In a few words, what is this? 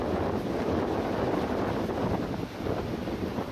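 wind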